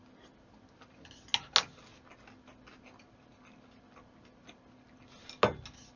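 Eating utensils clicking against dishes. There are two sharp clicks about a second in and a loud one near the end, with smaller ticks between, over a faint steady hum.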